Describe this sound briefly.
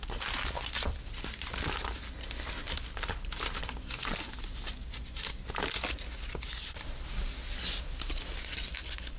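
Plastic binder sleeves rustling and crinkling as photocards are handled and slid into the pockets, with scattered light clicks and taps.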